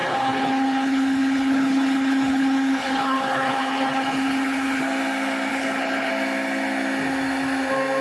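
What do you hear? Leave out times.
CNC router spindle running with a steady whine as its bit engraves lettering into a hardwood board.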